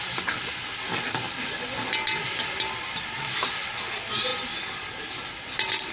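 Food sizzling in hot oil in a metal wok, stirred with a metal spatula that scrapes and clinks against the pan. The sharpest knocks come in quick clusters about two seconds in and again near the end.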